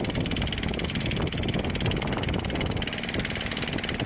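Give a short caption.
Inboard engine of a wooden lake boat running steadily under way, under a constant rushing noise.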